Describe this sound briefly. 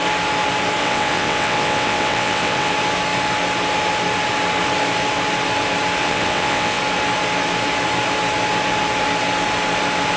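TIG welding arc from a Miller Dynasty 350 burning steadily on stainless sanitary tubing at a set, unpulsed current: an even hiss with a steady high tone through it.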